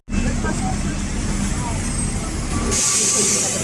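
Bus engine and cabin rumble, heard from inside the bus with a steady low hum. About three seconds in it cuts off abruptly and gives way to a short burst of hiss.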